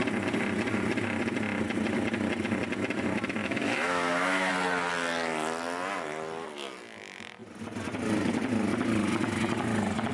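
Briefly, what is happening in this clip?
Modified racing motorcycle engines revving loudly and continuously.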